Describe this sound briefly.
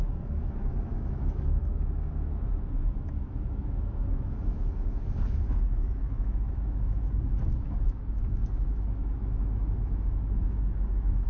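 A car driving: a steady low rumble of engine and road noise, with a few brief higher noises along the way.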